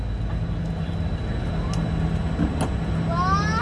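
Aircraft cabin noise in flight: a steady low rumble with a steady hum. In the last second a child's voice rises in a short vocal call.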